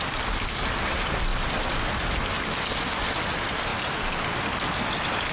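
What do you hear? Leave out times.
Beef rib steaks sizzling in a frying pan over a campfire, a steady hiss that the cook takes as the sign of perfectly cooked meat.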